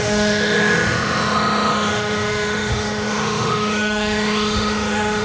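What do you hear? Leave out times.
Record Power PT107 planer-thicknesser running as a surface planer, its cutterhead cutting loudly as a board is pushed across it in two passes.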